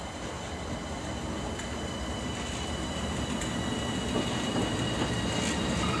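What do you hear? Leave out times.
Diesel-hauled passenger train passing at speed, carriage wheels rolling on the rails with a thin high whine that falls slightly in pitch.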